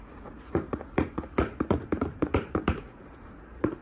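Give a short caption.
Packaging handled and opened by hand: a cardboard retail box and its clear plastic seal sticker peeled off, giving irregular crackles, taps, scrapes and small knocks.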